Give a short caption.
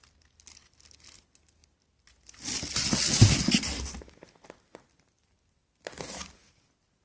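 Plastic bag wrapping crinkling as spherical aerial firework shells are handled and lifted out of a cardboard box.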